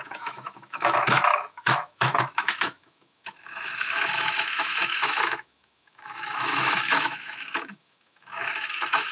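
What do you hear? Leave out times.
Plastic toy bus handled on a hard tabletop.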